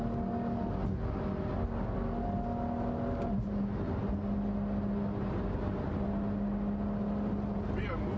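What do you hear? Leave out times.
Steady engine drone and road noise inside a car cruising at highway speed. The engine note shifts to a new steady pitch a few times.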